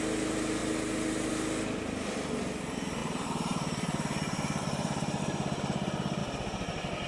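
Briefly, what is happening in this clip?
Woodland Mills HM126 portable bandsaw mill's gas engine running hard as its blade saws a slice off a black walnut round.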